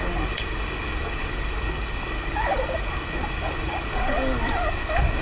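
Two-week-old Bullmastiff puppies whimpering and squeaking in short, wavering cries from about two seconds in. A single sharp click under half a second in is the loudest sound.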